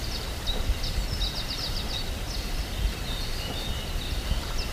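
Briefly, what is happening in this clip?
Outdoor river ambience.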